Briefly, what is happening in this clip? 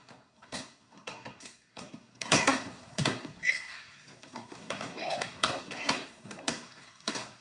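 Plastic toy cars pressed down and pushed along a wooden tabletop: a quick run of sharp clicks and knocks from their push-down launch mechanisms and plastic hitting wood.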